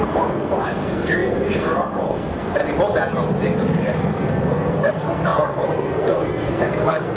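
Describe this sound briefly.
F-16 fighter's jet engine running loud and steady as the jet flies its display past and away.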